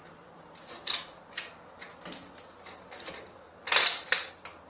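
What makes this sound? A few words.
rifle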